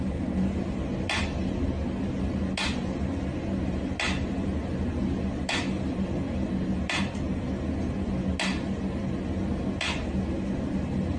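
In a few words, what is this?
metronome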